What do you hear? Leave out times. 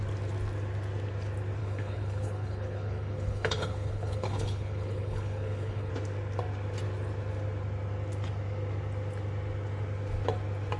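Utensils and dishes clinking now and then as cooked mutton is served onto a ceramic plate, a few sharper knocks among them, over a steady low hum.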